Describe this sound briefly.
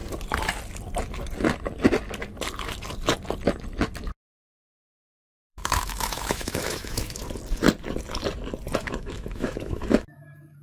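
Crisp breadcrumb crust of deep-fried potato-and-chicken croquette balls crunching and crackling.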